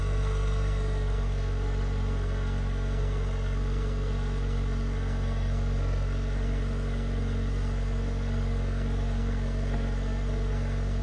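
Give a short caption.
Jeep Wrangler 4xe's 2.0-litre turbocharged four-cylinder idling steadily on a cold start with an aFe Super Stock intake and Pro DRY S filter fitted. It is heard first at the engine bay, with a hissing intake and engine sound.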